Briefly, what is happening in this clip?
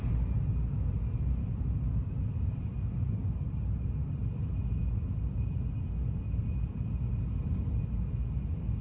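Shinkansen running at speed, heard from inside the passenger car as a steady low rumble with a faint high tone above it.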